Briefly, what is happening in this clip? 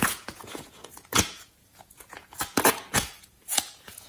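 Hands working clay and slime out of plastic molds.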